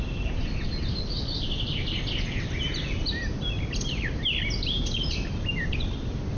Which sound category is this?
Soundscapes > Nature